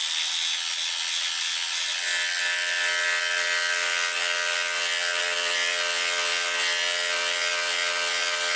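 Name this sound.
milling machine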